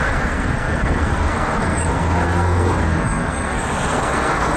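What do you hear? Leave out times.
Steady city street traffic noise.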